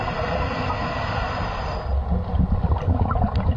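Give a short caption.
Scuba diver breathing through a regulator, heard underwater.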